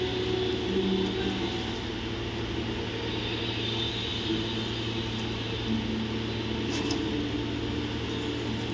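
A steady low hum under an even hiss of background noise, with a faint click about six and a half seconds in.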